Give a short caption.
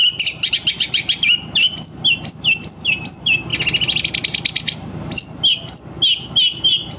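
Caged long-tailed shrike (cendet) singing loudly and without a break, a rapid string of sharp chirps copying the calls of fighting house sparrows.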